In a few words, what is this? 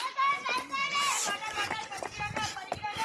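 voices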